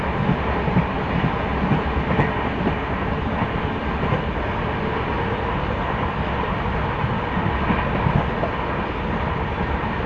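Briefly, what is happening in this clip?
Passenger train running at speed, heard from an open coach doorway: a steady rumble and rush of air with clatter of wheels over the rails.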